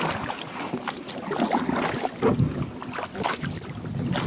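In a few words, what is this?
kayak paddling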